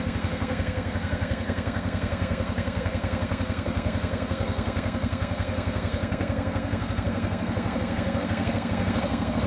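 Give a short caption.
Large sawmill band saw running steadily as mango wood is fed through it, a constant engine-like machine drone.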